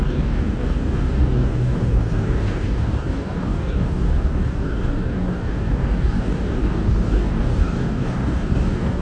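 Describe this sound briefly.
Street traffic.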